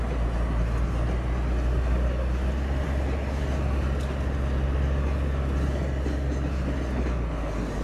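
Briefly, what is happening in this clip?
Four-wheel drive vehicle crawling along a muddy track, heard from inside the cab: a steady low engine and drivetrain drone with occasional knocks and rattles from the body over the ruts.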